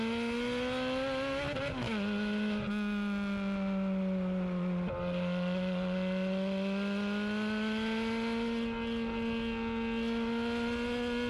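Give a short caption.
Ferrari 430 Scuderia's V8 through a new Capristo exhaust, loud under way.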